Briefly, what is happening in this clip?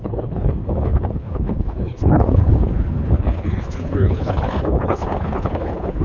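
Wind buffeting the phone's microphone, a steady low rumble.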